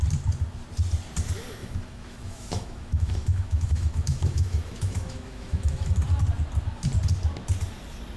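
Typing on a computer keyboard: quick runs of keystrokes separated by short pauses.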